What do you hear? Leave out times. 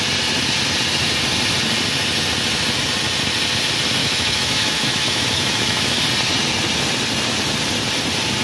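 Wall saw running steadily as it cuts through a wall, a loud, even machine noise that does not let up.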